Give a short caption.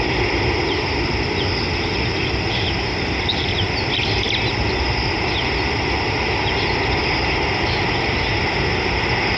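Steady chorus of insects, a high continuous chirring, over a low outdoor background hum.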